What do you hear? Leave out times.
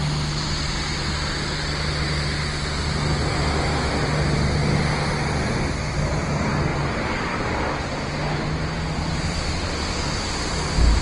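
BMW E46 M3's straight-six engine idling steadily, a low even hum that swells and fades slightly as the camera moves around the car.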